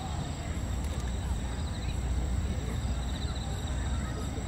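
Low murmur of a waiting outdoor crowd, with scattered faint voices over a steady low rumble, and faint high chirps repeating at an even pace.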